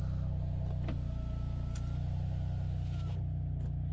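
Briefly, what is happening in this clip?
BMW M4 Competition's twin-turbo inline-six running steadily at low revs, a deep, even engine drone.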